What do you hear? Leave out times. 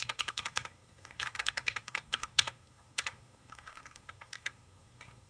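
Keys of a Yamaha CX11 MSX computer's keyboard being typed on: fast runs of keystrokes broken by pauses and single key presses.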